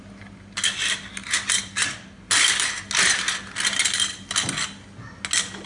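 Hard plastic letter tiles from a word-building game clattering and clicking against each other and the tabletop as they are rummaged through and pushed about, starting about half a second in.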